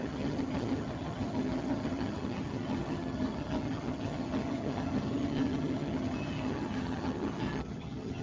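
Motor-driven sugarcane juice press running, a steady mechanical hum with low rumble and small rattling ticks; the higher part of the sound drops away about seven and a half seconds in.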